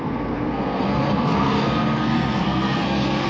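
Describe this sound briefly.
Vintage stock car engines running loudly.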